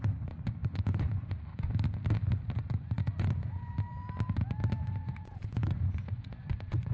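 Fireworks display: a rapid, continuous barrage of aerial shells bursting with sharp bangs and crackles over a deep rumble. A few short high whistles sound around the middle.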